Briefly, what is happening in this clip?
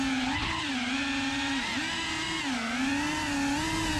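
Cinewhoop FPV quadcopter's motors and ducted propellers whining steadily, the pitch swooping up briefly with quick throttle bursts several times.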